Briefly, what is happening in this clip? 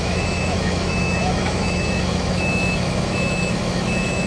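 Reverse/motion warning alarm of heavy construction machinery beeping steadily over a diesel engine running.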